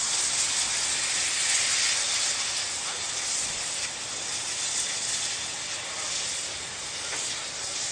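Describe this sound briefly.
Victorian Railways K class 2-8-0 steam locomotive hissing steam steadily as it is turned on a turntable, with an occasional sharp click.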